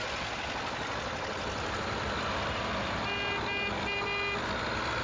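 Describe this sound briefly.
Engines of a column of vintage tractors running on the road.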